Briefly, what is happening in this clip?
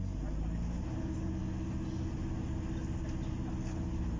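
Cabin sound of an Enviro400 MMC double-decker with a BAE hybrid drive on the move: a deep rumble with a whine that rises and falls several times as the bus speeds up and slows down.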